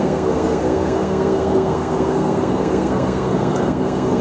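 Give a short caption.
Bombardier Q400 turboprop engines and propellers running steadily at taxi power, heard inside the passenger cabin: a steady hum with several low tones.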